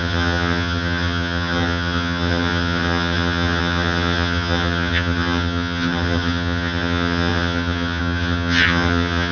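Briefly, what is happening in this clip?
Yamaha VX110 jet ski's four-stroke engine running at a steady cruising pitch with small rises and dips, over rushing water and spray.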